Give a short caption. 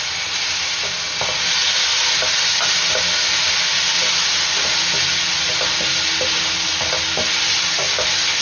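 Ground tomato-and-onion masala sizzling in a hot wok while a wooden spoon stirs it, knocking and scraping against the pan many times.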